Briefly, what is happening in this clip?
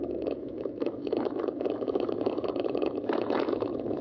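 Car driving noise heard inside the cabin through a dashboard camera: engine and road noise.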